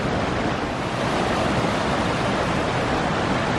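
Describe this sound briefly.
River water rushing over rocks and through white-water rapids, a steady, even rush with no breaks.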